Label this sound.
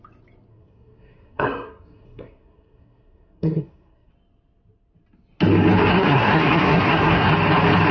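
mixer grinder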